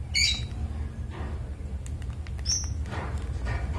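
Two short, high chirps from a lovebird, one about half a second in and a sharper, falling one near three seconds, with light clicks and soft crunching between them as a rosy-faced lovebird pecks and husks seeds from a glass bowl.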